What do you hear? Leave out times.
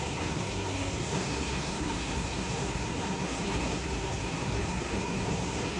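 A steady machine drone with a constant high whine, the even running noise of a fan or blower type of motor, with a faint click or two.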